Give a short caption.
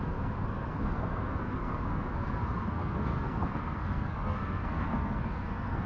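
Steady traffic noise from cars on an elevated highway, a constant wash of road sound without distinct events.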